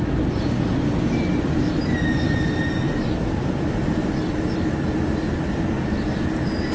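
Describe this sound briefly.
Red-and-white double-deck passenger train running on through the station and moving away: a steady rumble of wheels on rails that slowly fades.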